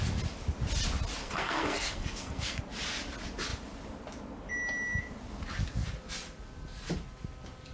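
A wall-mounted split air conditioner gives one short high beep about four and a half seconds in as it takes the remote's off command. Around it, faint rustles and knocks of the handheld microphone being carried and handled in a quiet room.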